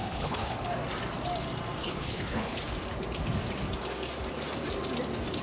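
Tap water running and splashing into a basin as children wash their hands, steady throughout.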